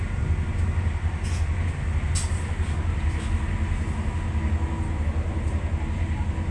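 Steady low rumble of a Stadler FLIRT ER160 electric multiple unit running, with a faint steady hum and a few faint clicks.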